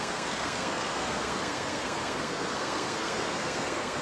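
Fast-flowing river whitewater rushing steadily.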